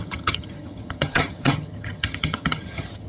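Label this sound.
computer keyboard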